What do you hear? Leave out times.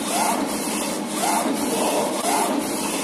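BYC A3 UV flatbed printer running a print job, its print-head carriage shuttling back and forth.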